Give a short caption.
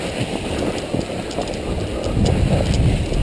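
Wind rushing over the camera's microphone, with scattered small clicks and rustles of handled gear.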